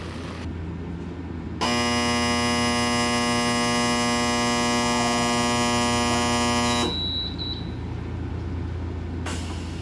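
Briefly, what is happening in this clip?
A steady low hum runs throughout.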